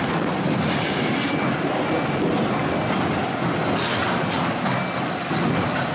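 Scania road train reversing slowly: the truck's diesel engine running steadily while the steel cattle-crate trailers rattle. A few brief louder bursts come through, the strongest about four seconds in.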